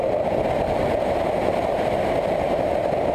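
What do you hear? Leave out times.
Motorcycle engine running steadily at cruising speed during a ride.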